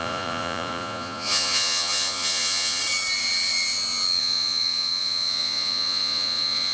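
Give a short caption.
Small tabletop table saw running, its blade cutting through thin planed-down masonite board.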